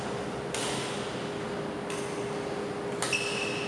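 Badminton rally: a shuttlecock struck by rackets three times, about a second and a quarter apart, each a sharp crack. Near the end a court shoe gives a sustained high squeak as it slides on the wooden floor in a lunge. A faint steady hum runs underneath.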